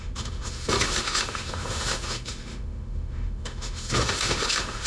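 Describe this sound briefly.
Paper flour bag crinkling, with the scrape and tap of a plastic quarter-cup measure as flour is scooped out and dumped into a bowl.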